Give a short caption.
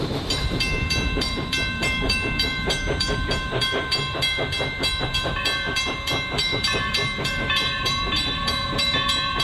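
Everett Railroad No. 11, a 2-8-0 steam locomotive, running with its train: a loud low rumble.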